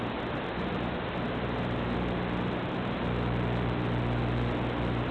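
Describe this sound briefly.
Steady loud hiss and low buzz of static from an analog FPV video link's audio channel, recorded through the goggles' DVR; the buzzing tones fade in and out while the hiss stays constant.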